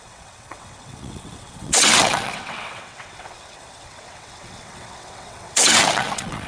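Two rifle shots from a Ruger AR-556 in 5.56 mm, about four seconds apart, each followed by a short trailing echo.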